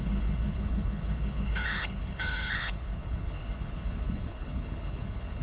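Diesel locomotive idling with a steady low rumble. About one and a half seconds in, two short chord-like horn blasts sound, the second a little longer than the first.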